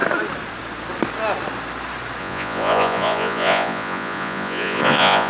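Players' voices calling across an outdoor football pitch, with a single sharp smack of a football being struck about a second in and another loud knock with a shout near the end.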